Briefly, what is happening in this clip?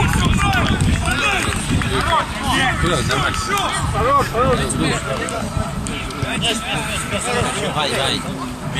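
Several players' voices shouting and calling to one another during a football match, with running footsteps on the pitch beneath them.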